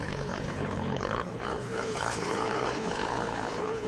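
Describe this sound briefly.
1981 Suzuki RM250 two-stroke single-cylinder motocross engine under way on a dirt track, its pitch climbing and dropping back again and again as the rider works the throttle and gears.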